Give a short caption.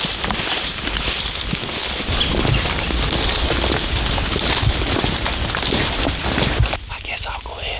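Footsteps of a person walking in rubber boots through grass and along a dirt track, an irregular run of soft steps with gear and clothing rustling.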